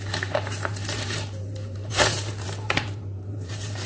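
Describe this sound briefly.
Paper envelope being opened and the letter inside pulled out and unfolded.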